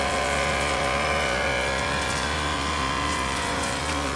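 Small electric pump of a Ryobi 18V ONE+ battery chemical sprayer running with a steady buzzing hum.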